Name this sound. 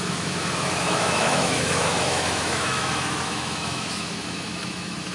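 engine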